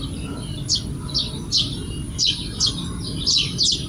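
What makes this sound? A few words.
birds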